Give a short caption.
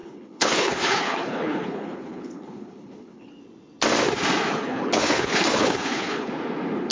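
German MG-34 belt-fed machine gun, 7.92×57mm Mauser, firing fully automatic in short bursts.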